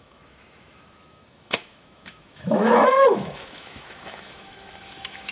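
A Mathews compound bow is shot with one sharp snap. About a second later an elephant gives a loud squeal that rises and falls in pitch over about a second, the kind of squeal bowhunters listen for as a sign of an arrow in a vital organ.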